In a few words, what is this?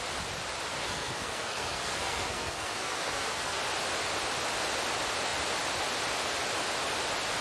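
hiss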